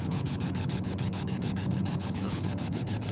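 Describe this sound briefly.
Steady low rumble of a car's engine and road noise heard inside the cabin while driving.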